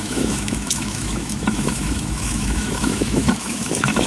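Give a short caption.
Low, steady rumble of movement outdoors, from wind on the microphone and wheels rolling over pavement. A few sharp clicks break through.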